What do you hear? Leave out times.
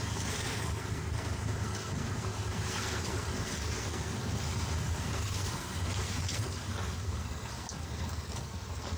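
Auto rickshaw's small engine running in road traffic, with a continuous low engine hum under the noise of the street.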